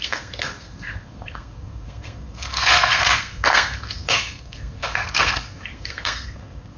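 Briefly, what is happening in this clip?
A cat crunching dry kibble, in irregular bouts of sharp crunches and clicks with short pauses between them.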